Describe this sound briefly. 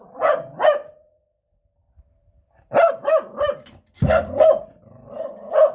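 Corgi barking in clusters of two to five short barks.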